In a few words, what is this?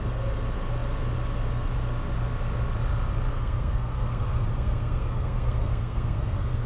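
heat pump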